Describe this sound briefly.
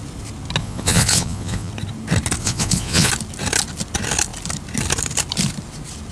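A thin utility-knife blade shaving and scraping dry bars of soap, with crisp strokes in irregular runs and flakes crackling as they curl off. There are brief pauses between runs.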